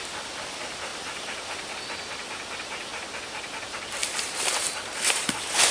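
Steady hiss for about four seconds, then footsteps crunching and brushing through leafy forest undergrowth, growing louder near the end as the walker comes close.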